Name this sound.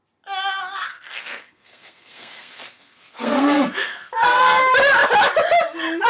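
laughter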